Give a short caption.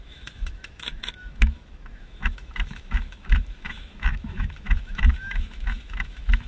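Footsteps through grass with carried gear rattling and clicking.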